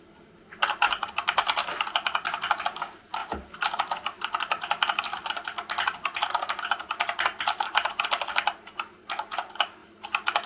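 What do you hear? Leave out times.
Fast touch-typing on a hand-wired Dactyl Manuform split keyboard with silicone-lubed Gateron Brown tactile switches in a 3D-printed wood-filament case. A few isolated key presses come first.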